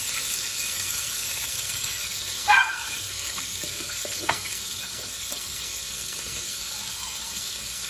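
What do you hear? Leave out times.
Bison patties sizzling steadily in a cast iron skillet under a mesh splatter screen.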